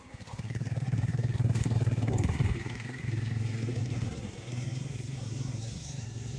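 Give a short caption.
Light aircraft taking off, its piston engine running at a steady pitch.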